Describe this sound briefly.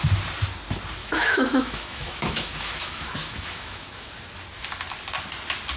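A cat running about on a wooden floor: paws thudding and claws clicking and tapping on the boards.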